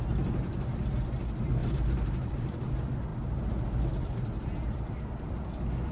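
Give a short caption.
Scania coach under way: a steady engine drone with road and tyre rumble, no clear changes in pace.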